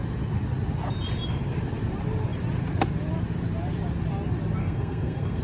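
Steady low rumble of street traffic, with a steady engine hum joining about a second in and faint voices in the background. A single sharp click about two and a half seconds in.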